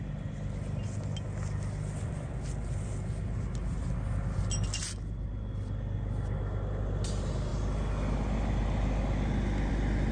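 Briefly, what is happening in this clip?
Heavy wrecker tow truck's diesel engine running steadily at a constant low hum.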